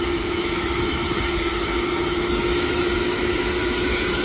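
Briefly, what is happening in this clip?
Boeing 747-400 Dreamlifter's four jet engines whining at taxi power: a steady mix of held tones over a rumble.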